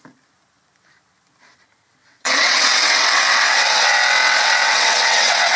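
Electric jigsaw switched on about two and a half seconds in and cutting into 3/8-inch plywood. It runs loud and steady for about three and a half seconds, then cuts off.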